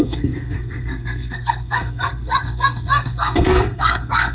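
A woman laughing in a run of short, breathy giggles, startled by a tarot deck popping out of its tin. Near the end comes a single sharp knock as her hands come down on the metal tin.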